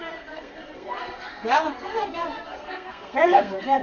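Several voices talking over one another in a room, with louder words about two seconds in and again near the end.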